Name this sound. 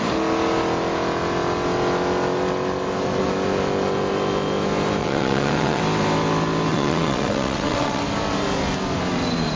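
race car engine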